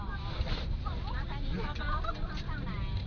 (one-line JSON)
{"title": "Kaohsiung International Airport, Taiwan - In the cabin", "date": "2014-11-02 13:35:00", "description": "In the cabin", "latitude": "22.57", "longitude": "120.34", "altitude": "12", "timezone": "Asia/Taipei"}